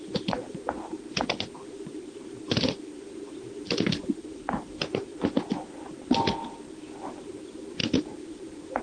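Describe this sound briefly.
Greater sage-grouse males displaying on a lek: a long series of sharp pops from their inflated chest air sacs, many coming in quick pairs, over a steady low background.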